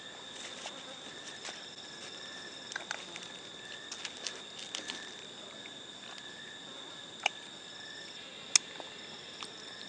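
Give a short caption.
Forest insects droning on a steady high tone, with a lower insect call pulsing on and off in short dashes. Scattered sharp clicks and snaps sound over it.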